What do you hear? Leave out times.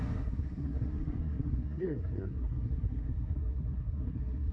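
ATV engine running steadily.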